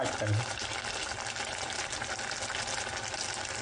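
Water boiling in a stainless saucepan full of blanching leafy greens: a steady bubbling hiss with a few faint pops.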